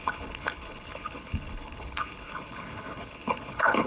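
Eating sounds: scattered soft clicks and wet ticks of fingers picking through sauce-covered shrimp and potatoes. Near the end comes a louder wet mouth sound as a piece goes into the mouth.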